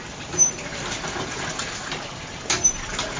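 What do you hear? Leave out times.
Pork cubes and liver in soy sauce cooking in a pan with a steady hiss.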